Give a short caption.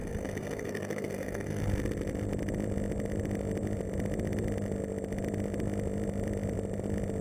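Engine of a Tower Hobbies .40 trainer RC airplane idling steadily on the ground.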